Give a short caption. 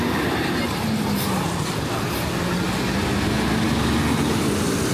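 Traffic on a wet city street.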